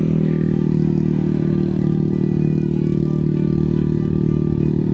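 A small motorcycle engine running steadily at one even pitch, close and loud.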